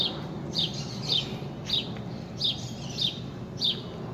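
A bird chirping repeatedly, with short high chirps coming about twice a second over faint outdoor background noise.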